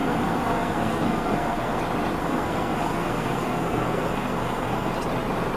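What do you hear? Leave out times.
Scania P 380 truck's diesel engine running steadily, heard from inside the cab.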